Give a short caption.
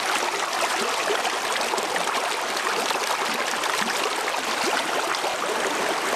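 Shallow stream rushing over rocks in a steady, loud wash.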